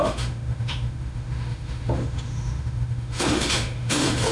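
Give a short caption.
Metal wire dog crate door rattling as it is handled.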